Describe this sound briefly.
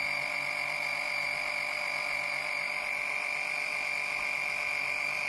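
A 12-volt electric oil extractor pump switches on and runs with a steady motor whine while it sucks engine oil out of the car.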